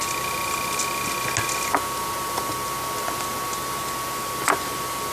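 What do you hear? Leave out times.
Sharp, irregular clicks and pops, about five of them.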